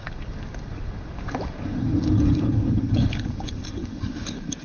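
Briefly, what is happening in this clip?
A hooked redfin (European perch) splashing at the surface at the water's edge.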